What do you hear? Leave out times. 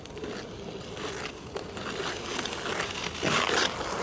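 Steel ice-skate blades scraping and carving across hard natural black ice, stroke after stroke, picked up close to the ice surface.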